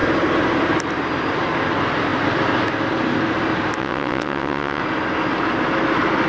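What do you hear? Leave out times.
Peterbilt semi-truck diesel engines running, a steady rumble with a low hum.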